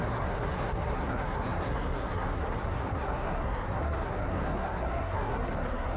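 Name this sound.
diesel train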